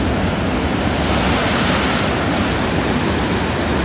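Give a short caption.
Ocean surf: waves breaking and washing ashore in a continuous rush, with a few louder surges as bigger waves break.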